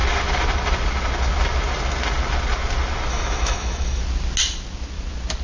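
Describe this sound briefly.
Butane lighter hissing steadily as its flame is held to soy-wax-coated wood chips that are slow to catch.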